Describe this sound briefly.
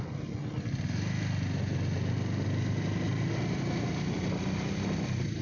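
Motorcycle engine running under way.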